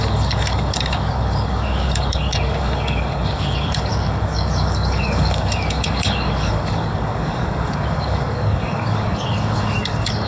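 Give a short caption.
Birds chirping, over a low steady hum of outdoor background noise. A few light clicks and taps come from handling the umbrella's grip housing on the pole.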